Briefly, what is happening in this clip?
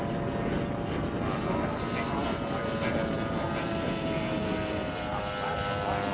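Engine and propeller of a scale radio-control Cessna model airplane in flight, a steady drone whose pitch drifts slightly as the plane passes.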